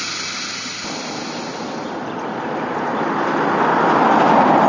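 A four-wheel-drive vehicle towing a boat trailer approaches and passes close by on a sealed road, its tyre and engine noise swelling to its loudest near the end. A steady high hiss fades out about one and a half seconds in.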